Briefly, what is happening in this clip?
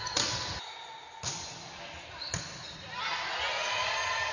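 Volleyball rally in an echoing sports hall: sharp slaps of the ball struck by hands and forearms.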